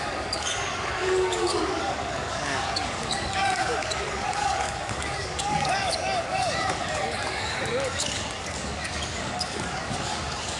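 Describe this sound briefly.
Game noise in a large, echoing hall: a basketball bouncing on the hardwood court, sneakers squeaking, and a steady babble of voices from players and spectators.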